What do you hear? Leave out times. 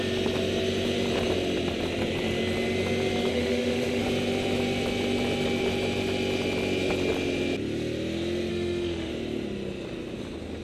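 Motorcycle engine running while the bike is ridden.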